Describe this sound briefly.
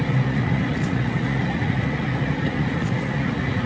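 A steady low hum at a constant level, with a few faint, short papery crackles from a tomatillo husk being peeled by hand.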